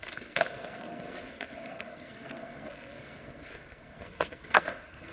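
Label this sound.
skateboard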